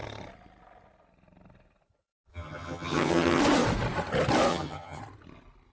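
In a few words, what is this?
lion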